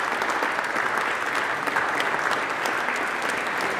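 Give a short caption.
Audience applause: dense, even clapping that holds steady at one level, with no single claps standing out.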